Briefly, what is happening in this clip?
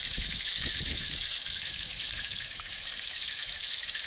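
Chicken deep-frying in hot oil: a steady sizzle with fine crackling.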